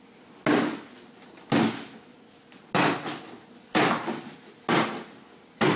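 A bat whacking a piñata six times, about once a second, each hit sharp and dying away quickly.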